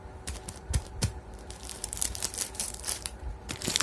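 Thin clear plastic sheet crinkling and crackling as it is handled: a few separate clicks at first, then a denser run of crackles from about halfway through.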